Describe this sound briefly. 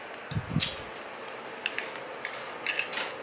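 Handling noise of a handheld phone.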